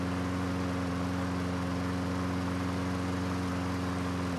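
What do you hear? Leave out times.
Toro Recycler push mower's 7 hp Briggs & Stratton Quantum single-cylinder engine starting up and running at a steady governed speed.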